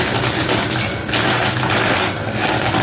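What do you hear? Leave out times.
Plastic instant-noodle packaging crinkling and crackling as it is handled and opened, in irregular bursts.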